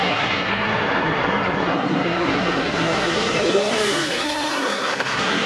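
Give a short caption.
GT3 race cars passing one after another at speed, several engines running at high revs at once. Each car's note falls in pitch as it goes by.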